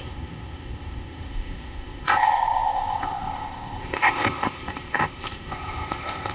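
A single shot from a Daystate Red Wolf .22 air rifle firing an ARG slug: a sharp crack with a metallic clang that rings on for about two seconds. Two short sharp clicks follow a couple of seconds later.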